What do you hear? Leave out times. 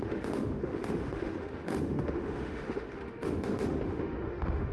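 Fireworks display: aerial shells bursting in a rapid, irregular series of sharp bangs over a steady low rumble.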